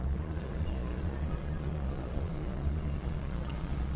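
Steady low rumble of city street traffic, with no distinct events standing out.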